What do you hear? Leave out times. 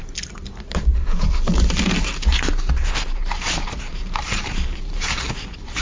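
Glossy magazine pages handled close to a microphone.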